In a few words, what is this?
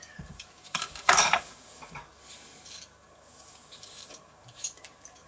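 pouring liquid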